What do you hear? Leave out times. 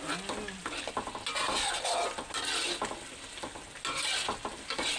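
A metal spatula scraping and stirring a thick Balinese spice paste frying in an aluminium wok, with sizzling.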